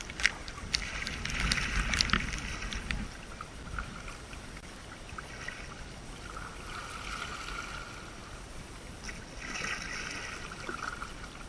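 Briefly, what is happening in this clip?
Kayak paddling on a river: paddle blades dipping and splashing, and water washing against the hull, with a few louder splashes.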